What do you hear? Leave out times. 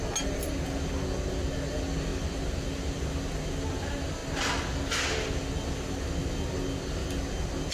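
A few sharp clicks and clinks over a steady low hum.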